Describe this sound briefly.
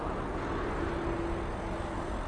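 Road traffic from a busy road and wind rushing over the microphone of a moving bicycle. The noise is steady.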